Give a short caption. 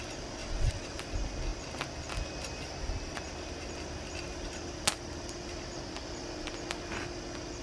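Popcorn kernels popping now and then under molten lava: a few separate sharp pops.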